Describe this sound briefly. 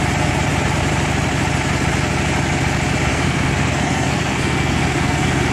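Band sawmill running steadily, its blade cutting lengthwise through a log: a continuous machine drone mixed with sawing noise.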